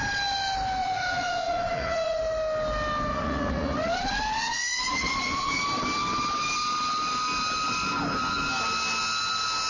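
Fire truck siren winding up to a wail, sliding slowly down in pitch for about four seconds, then winding up again and holding a steady high pitch, over the low rumble of the truck's engine.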